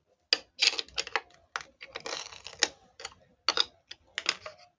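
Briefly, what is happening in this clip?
Shattered glass of a CRT monitor's screen crackling and clinking as small fragments break and fall.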